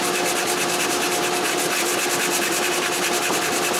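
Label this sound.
sandpaper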